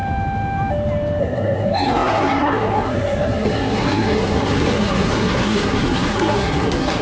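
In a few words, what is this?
train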